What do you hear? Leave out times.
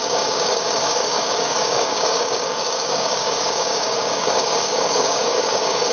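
Garden hose spraying water into a pond: a steady hiss with no breaks.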